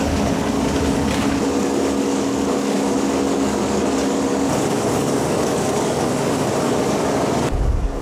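Plastic shredder running: a steady hum over a dense, even noise. The sound shifts about four seconds in and gives way abruptly to a lower rumble near the end.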